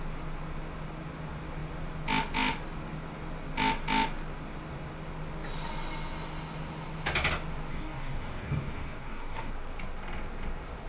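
Class 122 diesel railcar under way: a steady engine hum, with the wheels knocking over rail joints in quick pairs three times. A burst of hissing air starts about five and a half seconds in and fades, and the engine hum drops away near the end.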